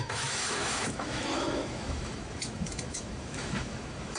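Phillips screwdriver driving a screw into an ice shaver's metal housing, a rasping scrape as it turns, followed by a few light metal clicks and a sharper click near the end.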